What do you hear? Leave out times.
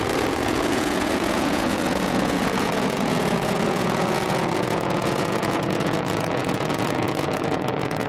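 Silo launch of a Dnepr rocket, a converted SS-18 ICBM: after a few faint crackles, a sharp bang as the rocket is ejected from its silo.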